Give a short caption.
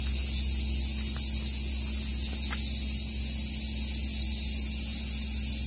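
Steady chorus of insects, a loud unbroken high-pitched hiss, over a low hum.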